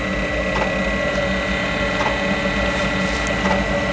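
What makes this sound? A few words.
coolant heater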